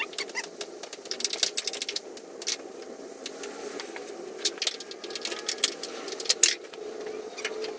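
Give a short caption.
Irregular clicks, taps and scrapes of a windshield glass being worked out of its rubber weatherstrip on a 1994 Daihatsu Hijet cab and handled with a suction-cup lifter.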